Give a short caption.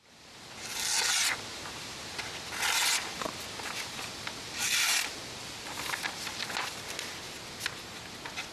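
A 12-inch 440C stainless chef knife slicing through a sheet of paper.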